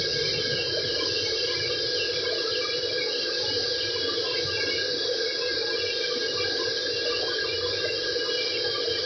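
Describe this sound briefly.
Hot oil sizzling and crackling steadily in a large pan as a panful of chopped intestines deep-fries.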